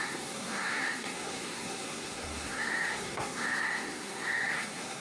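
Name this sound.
crow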